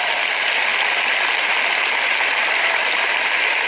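Large arena audience applauding steadily, a dense even sound of many hands clapping.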